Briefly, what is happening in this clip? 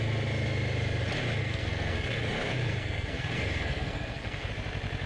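Kawasaki ER-6f's 649 cc parallel-twin engine running steadily at low revs.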